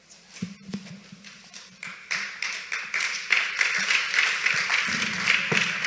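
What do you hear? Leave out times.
Audience applause.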